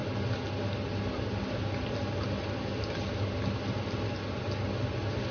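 Steady low machine hum filling the kitchen, with faint wet squishing and light clicks of a hand mixing marinated chicken wings in a stainless steel bowl.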